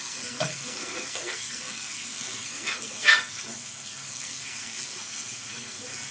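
Water running from a bathroom sink tap while a small dog is shampooed in the basin, with a brief high squeak about three seconds in.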